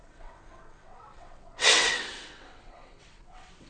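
A man's single heavy exhale, a sharp sigh about two seconds in that is loudest at its onset and trails off over about half a second, a reaction of dismay.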